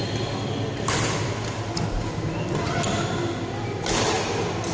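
Badminton rackets striking a shuttlecock: two sharp smacks about three seconds apart, with fainter taps between them, over a steady background hum.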